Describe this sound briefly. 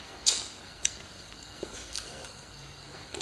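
Close-up eating sounds: chewing and crunching of papaya salad and fresh vegetables.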